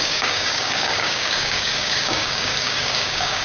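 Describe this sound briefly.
A metal spoon stirring a liquid sauce in a ceramic bowl, with frequent small clinks and scrapes against the bowl over a steady hiss.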